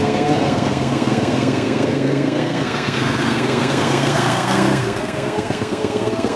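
Motorcycle engine running steadily, its sound dropping away about four and a half seconds in.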